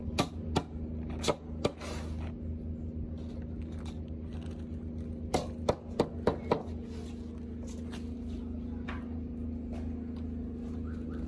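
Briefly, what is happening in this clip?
Claw hammer striking a timber door frame, nailing it, in three runs of sharp blows, over a steady machine hum.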